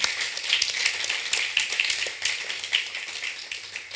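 An audience applauding with many hands clapping at once, thinning out near the end.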